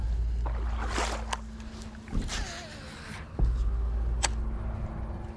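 Wind buffeting the microphone in a steady low rumble that drops out for about a second, two and a half seconds in. A few sharp clicks and rustles come over it as a baitcasting rod and reel are handled for a cast.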